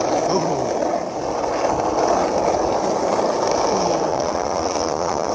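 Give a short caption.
Skateboard wheels rolling over tarmac.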